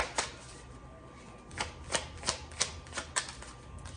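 A deck of tarot cards being shuffled by hand: sharp card slaps, two at the start, then after a pause of about a second a run of about three a second.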